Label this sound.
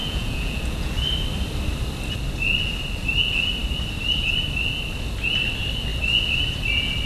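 animal chorus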